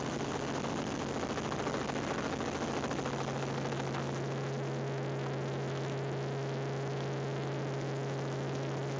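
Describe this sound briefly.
Helicopter engine and rotor noise heard from inside the cabin: a loud, steady drone with a strong low hum, its tone shifting slightly a few times.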